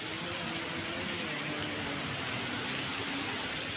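Heavy rain falling, a steady hiss, with faint road traffic underneath.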